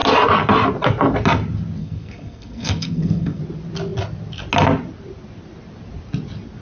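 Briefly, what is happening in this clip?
Tape being pulled and handled off a roll, with rustling on cardboard and scattered clicks and taps from hand-work at a table.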